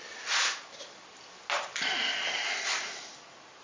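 A man's breathing through the nose: a short sharp sniff about half a second in, then a click and a longer breath out.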